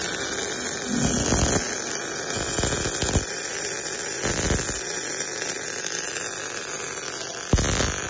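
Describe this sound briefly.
Automatic seam welder's wire-fed MIG arc burning along a tank's longitudinal seam.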